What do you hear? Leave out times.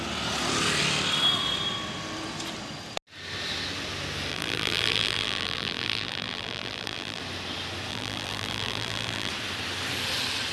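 Performance car engines revving and accelerating past on a city street, with the engine pitch climbing and falling.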